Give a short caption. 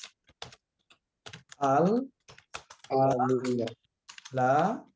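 Computer keyboard typing: scattered, irregular key clicks between stretches of a voice speaking.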